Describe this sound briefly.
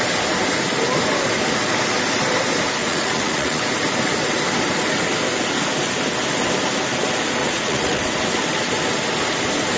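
Fast mountain river rushing and splashing over rocks in white-water rapids, a steady loud rush close to the microphone.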